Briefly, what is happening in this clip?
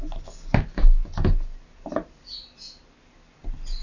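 Handling noise on a wooden desk: a few knocks and clicks as a smartphone is set down.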